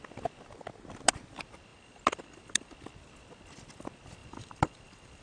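Irregular light clicks and taps of small plastic connector parts and tools being handled on a workbench as a solar-cable connector is put together. A faint steady high-pitched tone runs underneath.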